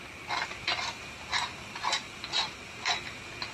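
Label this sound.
pepper mill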